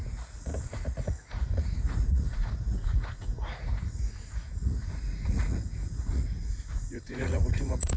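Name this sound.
microphone noise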